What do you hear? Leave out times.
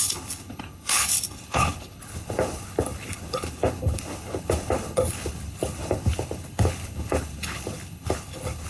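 Seasoned blanched spinach being mixed in a glass bowl: a wooden spoon turns the leaves.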